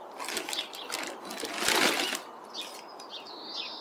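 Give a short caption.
Plastic bag and cardboard box rustling and crinkling as hands rummage in them and lift out a clump of bare-root strawberry plants, in two spells of rustling.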